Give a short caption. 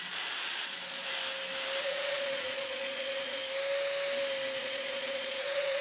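Angle grinder with a thin abrasive cut-off disc cutting notches into a hardened high-speed steel blank, a steady grinding hiss.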